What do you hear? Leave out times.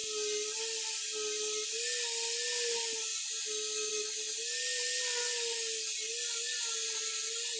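Angle grinder with a thin cut-off disc cutting through flat steel bar, its motor whine steady under load.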